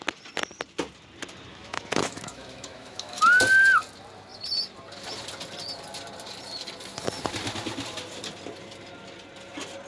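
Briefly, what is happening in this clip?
Pigeons flapping their wings and scuffling in several bursts, with faint high chirps.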